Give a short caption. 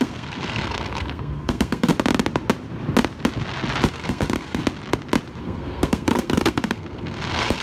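Aerial firework shells bursting overhead.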